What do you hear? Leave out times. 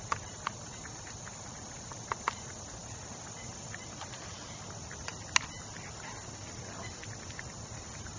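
Steady high chirring of crickets, with a few sharp clinks of utensils against metal cups and a pot.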